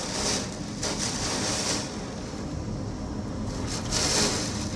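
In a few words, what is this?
wind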